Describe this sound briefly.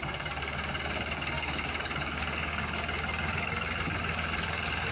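New Holland 5500 tractor's diesel engine running steadily under a heavy load, hauling a trailer piled with sugarcane, and growing louder as the tractor draws near.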